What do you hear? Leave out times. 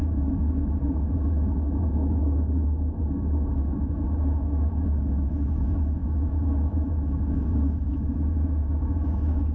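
Steady low rumble of wind buffeting the microphone of a GoPro Hero 5 Session, with road noise from a Trek Emonda ALR 5 road bike riding along.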